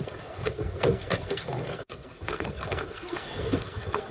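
Irregular knocks and clicks of handling aboard a small open fishing boat, over a low hiss of wind and water. The sound drops out for an instant a little past one and a half seconds in.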